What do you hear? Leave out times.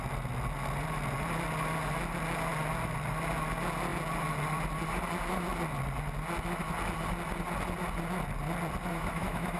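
Radio-controlled racing catamaran's motor running at speed as a steady drone whose pitch wavers a little. Water and spray rush past the hull.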